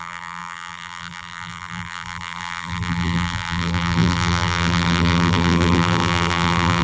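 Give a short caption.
Farm tractor's diesel engine working under heavy load while towing a loaded sugarcane truck out of soft mud.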